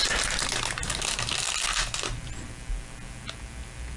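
Foil wrapper of a trading card pack being torn open and crinkled by hand: a crackling rustle for about two seconds that then fades, with a couple of faint clicks near the end.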